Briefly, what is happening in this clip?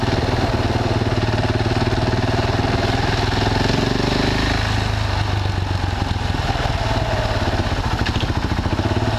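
KTM 690 Duke single-cylinder engine through an Akrapovic slip-on exhaust, pulling at low speed in two short spells of rising revs.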